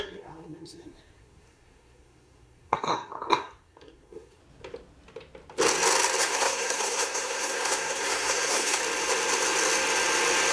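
A few clinks and a brief clatter as almonds go into a glass blender jar. About five and a half seconds in, the blender motor starts abruptly and runs steadily, grinding blanched almonds.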